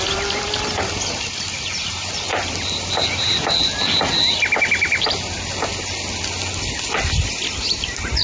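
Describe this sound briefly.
Shredded cabbage sizzling steadily in a wide iron sac pan over a wood fire.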